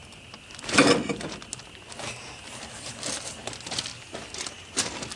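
A tractor's front wheel and tyre being slid off its hub and lifted away by hand: scraping and knocking, loudest in one burst about half a second in, then scattered smaller scrapes and knocks.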